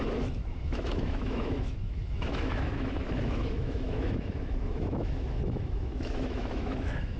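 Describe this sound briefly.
Wind noise on the microphone and mountain bike tyres rolling over a dirt and gravel trail during a fast descent, with short knocks and rattles as the bike goes over bumps.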